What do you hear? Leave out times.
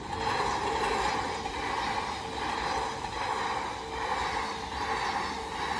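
Japanese level-crossing warning bell ringing its repeated single-tone ding.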